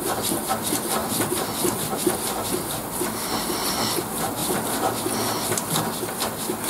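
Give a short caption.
Hand-priming lever on a 200TDI diesel's mechanical fuel lift pump being worked up and down, a faint rapid rhythmic clicking as it pumps diesel through the fuel filter to push the air out.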